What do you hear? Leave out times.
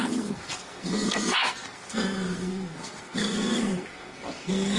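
Golden retriever puppies growling and barking as they play-fight, longer low growls broken by short, sharp yappy barks.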